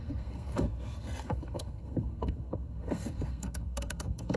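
Small quarter-inch drive ratchet clicking in short, irregular strokes, about two to three clicks a second, as it backs out the screws holding a blend door actuator. One click about a second in is louder than the rest.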